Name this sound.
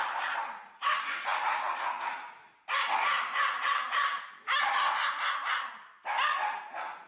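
dog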